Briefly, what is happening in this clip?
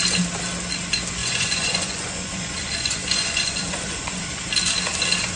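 LESU RC concrete mixer truck discharging: its drum drive hums steadily while a wet mud-and-gravel mix slides down the chute into a plastic tub with a gritty, sloshing pour and small stones clattering.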